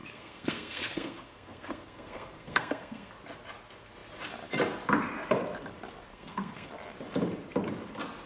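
Engine parts being shifted by hand: irregular clunks, knocks and scrapes as the alternator and power steering pump are moved forward, growing louder about halfway through.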